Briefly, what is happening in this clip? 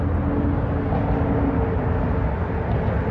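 Steady low rumble of road traffic, with the drawn-out hum of passing engines rising and fading through it.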